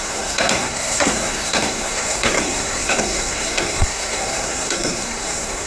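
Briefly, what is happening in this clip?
A puri deep-frying in hot ghee in a metal kadai: a steady sizzle.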